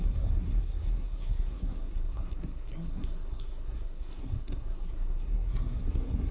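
A car heard from inside its cabin while driving: a steady low rumble of engine and road noise.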